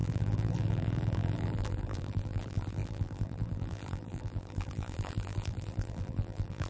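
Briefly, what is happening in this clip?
A motorbike engine running steadily.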